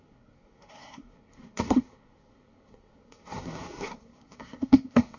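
Cardboard shipping box being opened by hand: packing tape cut and the flaps pulled back, with a few short scraping, tearing rustles and then several sharp knocks of cardboard near the end.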